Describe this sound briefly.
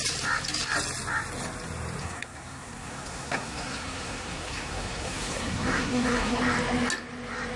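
Boondi (gram-flour batter drops) sizzling steadily as they deep-fry in hot oil. A few sharp metal clinks.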